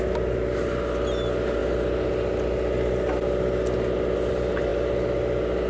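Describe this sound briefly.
A fishing boat's engine running at a steady pace.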